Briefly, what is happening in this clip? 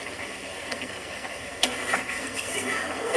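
A spatula stirring and scraping through thick, reduced duck curry in a metal pot.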